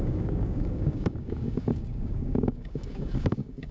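Road noise inside a moving car's cabin: a steady low rumble, broken by several short knocks as the car runs over the road surface.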